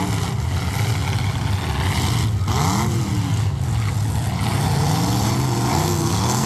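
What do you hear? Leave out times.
Engines of several derby trucks running loudly and revving up and down again and again, overlapping, with a few sharp bangs from collisions.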